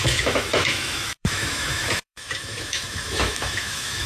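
WMF Perfect pressure cooker being closed: a quick run of clicks and light knocks from the steel lid and black plastic locking handle in the first second, then a few scattered clicks as the handle is locked.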